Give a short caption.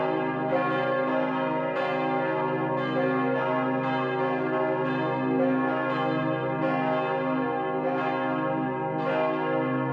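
Church bells cast by the Perner foundry, from a peal tuned C, E-flat, G and B-flat, swinging and ringing together in a steady stream of overlapping strokes.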